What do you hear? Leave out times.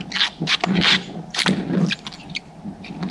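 Winter boots scraping and crunching on frozen lake ice: a run of short scrapes.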